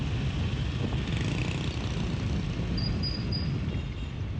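Steady motorbike road noise from riding along a street: an engine running under a heavy rumble of wind on the microphone. A few faint, short high beeps come about three seconds in.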